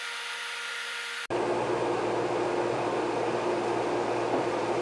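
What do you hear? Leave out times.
Wood lathe running with a steady motor whine.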